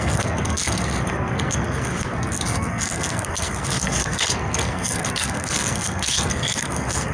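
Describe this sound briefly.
Footsteps on dry leaf litter: irregular crackling and crunching over a low, steady outdoor background.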